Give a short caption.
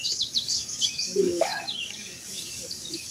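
Small birds chirping faintly in the background, a quick scatter of short rising and falling chirps all through.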